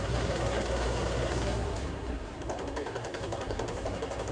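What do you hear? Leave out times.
Tractor diesel engine running, heard from the driver's seat with a steady low knocking rumble and a few sharp knocks, the tractor being moved.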